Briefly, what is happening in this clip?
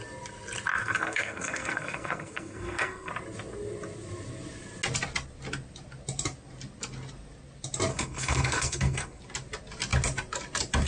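Irregular light clicks and taps coming in clusters.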